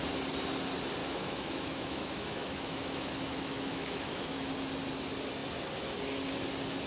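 Steady mechanical drone from a Bobcat skid-steer loader driving off amid the running machinery of a waste-sorting plant, with a low hum that fades in and out.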